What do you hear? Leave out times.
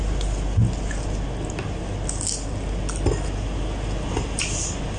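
Close-up eating sounds of raw arugula (gargeer) leaves being folded by hand and chewed: soft wet mouth sounds and a few short crisp sounds.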